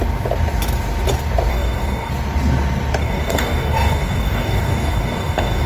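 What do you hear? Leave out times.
Light clicks and clatter of a metal mounting bracket and plastic parts being handled and fitted over a coffee maker's heating element.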